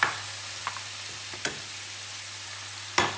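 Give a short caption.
Marinated pork strips sizzling in a hot nonstick frying pan while a spatula stirs and separates them.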